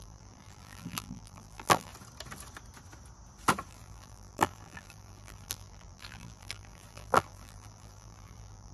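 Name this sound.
firewood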